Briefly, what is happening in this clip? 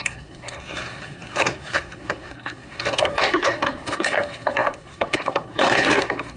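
A plastic soda bottle being handled on a work surface while it is measured and marked: irregular clicks, taps and crinkles of the thin plastic, in a few short clusters.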